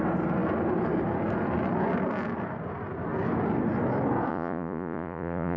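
F-16 fighter jet's engine roar from the aircraft in flight at a distance: a steady, dense rumble that swells and eases a little.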